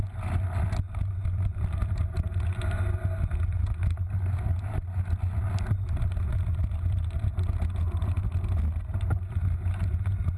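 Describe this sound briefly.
Mountain bike descending a rough dirt trail, heard through a handlebar-mounted action camera: a loud, steady low rumble of wind and vibration, with frequent short knocks and rattles as the bike hits bumps.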